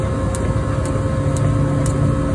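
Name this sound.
jump rope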